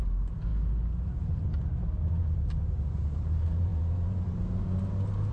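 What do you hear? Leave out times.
1988 VW Golf Mk1 Cabriolet's 1.6-litre four-cylinder engine pulling the car along.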